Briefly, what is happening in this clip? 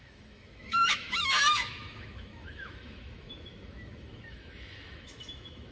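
Wild bird calls.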